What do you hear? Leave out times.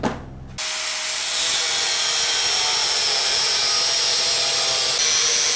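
Corded angle grinder running against the steel motorcycle frame with a high whine.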